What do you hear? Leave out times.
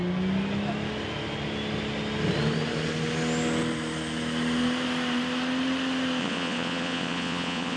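Turbocharged diesel engine of a Case IH Magnum pro stock pulling tractor at full throttle under load while pulling a sled.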